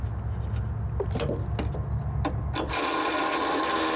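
Cordless electric ratchet spinning a 10 mm nut down onto its stud, its motor running steadily for about a second and a half from about three seconds in. A few light clicks come before it.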